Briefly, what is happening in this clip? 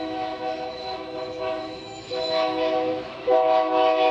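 Freight train's diesel locomotive air horn sounding a chord in four blasts: three long ones.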